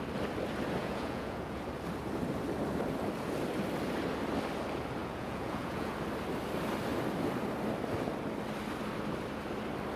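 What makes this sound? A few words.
sea waves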